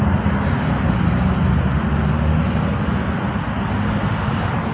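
Steady outdoor rumble of vehicle traffic, with a low engine hum under a constant hiss.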